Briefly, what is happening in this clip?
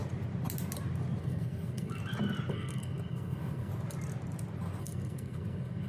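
Handling sounds from cutting tape with a utility knife on a plastic cutting mat: faint rustling of tape with a few sharp clicks and taps.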